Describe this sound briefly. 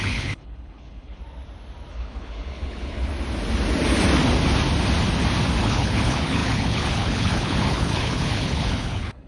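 Shinkansen bullet trains passing at high speed, three passes cut together.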